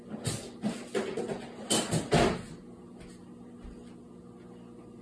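A quick run of knocks and clatters from a kitchen, the loudest about two and a half seconds in, like a cupboard or door being opened and shut. A steady low hum runs underneath.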